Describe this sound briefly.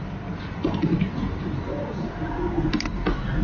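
A few sharp clicks of a computer mouse and keyboard.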